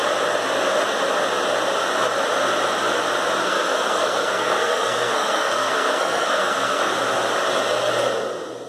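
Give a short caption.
Hand-held hair dryer blowing steadily, drying wet paint.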